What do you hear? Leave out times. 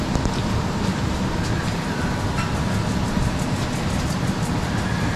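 Steady low mechanical hum carrying a few faint steady tones.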